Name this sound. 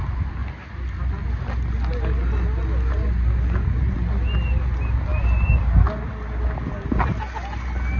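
wind noise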